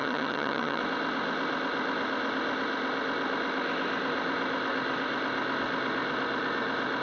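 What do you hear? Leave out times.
Radio-controlled model truck running, heard from on board.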